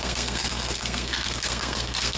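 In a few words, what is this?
card pack wrapper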